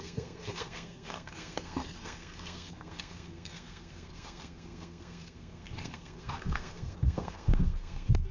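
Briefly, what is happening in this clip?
Hands handling and rolling up a bundle of precut quilting cotton fabric, with soft rustling of the fabric.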